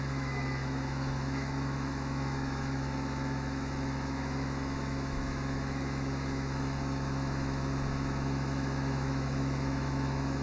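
Kubota B7100 HST compact tractor's three-cylinder diesel engine running at a steady speed, a constant low hum.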